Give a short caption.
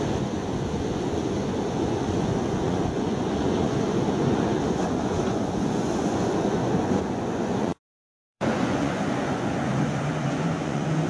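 Ocean surf breaking on a beach, with wind buffeting the microphone: a loud, steady, low rushing noise.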